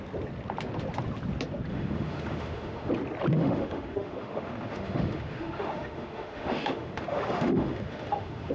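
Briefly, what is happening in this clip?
Choppy sea water lapping and slapping against the hull of a small boat, with wind on the microphone. A few short knocks and splashes stand out.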